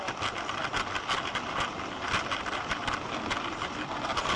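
Heavy storm rain pelting a car's windshield and roof, heard from inside the car as a loud, dense crackle of hits.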